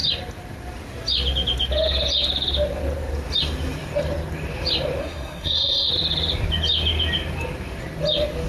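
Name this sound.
birds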